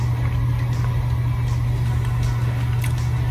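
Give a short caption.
Someone chewing a bite of a granola-like peanut butter chocolate bar with the mouth closed: a few faint, short mouth clicks over a steady low hum.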